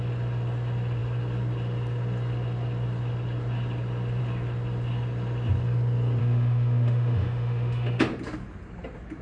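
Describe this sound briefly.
Panasonic NA-F140B6W top-loading washing machine on a faulty spin cycle, giving a steady loud low hum.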